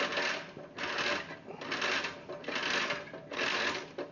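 ROTO-Q 360 rotisserie's spring power unit being wound by hand crank: a mechanical clicking in even strokes, each about half a second long, roughly once a second.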